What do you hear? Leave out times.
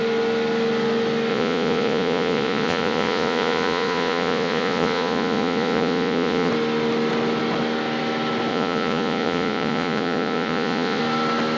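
Auto-rickshaw engine running at a steady, high, unchanging pitch as the rickshaw cruises at speed, heard from inside the open cab along with wind and road rush.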